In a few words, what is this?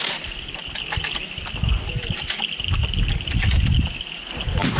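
pistol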